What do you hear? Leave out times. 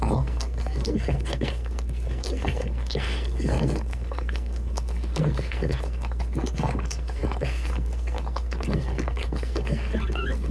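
Boston Terrier mother licking and cleaning her newborn puppies: irregular wet licks and mouth smacks.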